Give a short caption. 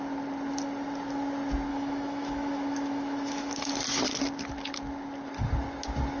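A person chewing gummy candy with mouth closed, soft squishy clicks over a steady electrical hum.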